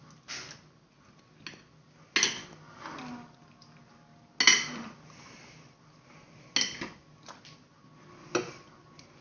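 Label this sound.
spoon and bowl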